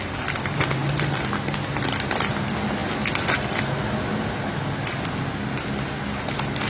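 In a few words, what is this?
handling noise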